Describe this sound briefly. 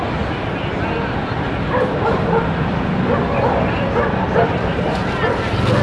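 Busy street ambience: traffic running with indistinct voices in the background.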